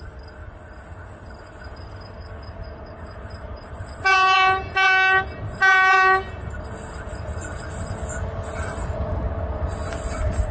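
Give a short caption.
South African Railways class 18E electric locomotives sounding their hooter: three short blasts.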